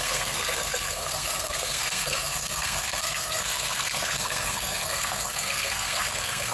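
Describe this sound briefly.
Spring water trickling and splashing steadily down an icicle-hung rock ledge.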